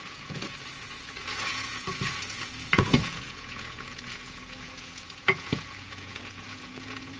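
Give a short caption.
Rice noodles with turkey and cabbage sizzling in a stainless steel pan as they are stirred and tossed with a utensil.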